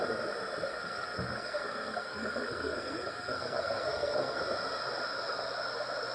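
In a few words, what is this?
scuba regulator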